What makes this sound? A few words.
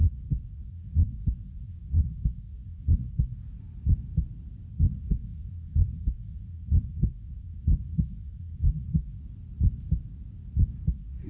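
thumping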